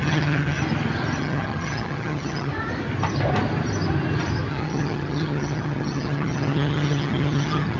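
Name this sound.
motorcycle engine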